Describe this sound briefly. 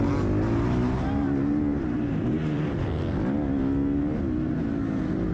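Motocross bike engine heard close up from the rider's helmet, revving up and dropping back over and over as the bike accelerates along the straights and backs off into the turns.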